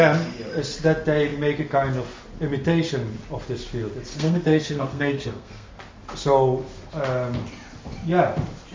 between natura morta and laterna magica - between natura morta and lanterna magica
April 12th, 9pm TOTAL artspace, Lenaustr.5
Seiji Morimoto & Francesco Cavaliere
expect a different setting
in fact the space will be dressed up a bit in order to achieve
something ... between natura morta and lanterna magica.
Berlin, Germany